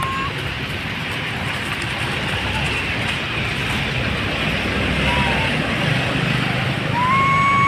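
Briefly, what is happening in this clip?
Baby macaque giving short, arched coo calls again and again, some brief and single, a few longer.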